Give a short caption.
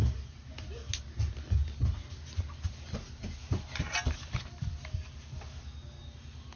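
Hands pressing and tucking fabric over a padded dog bed: soft low thumps and cloth rustling.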